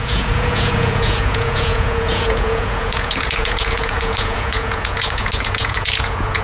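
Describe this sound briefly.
Aerosol can of rust reformer spray paint being shaken.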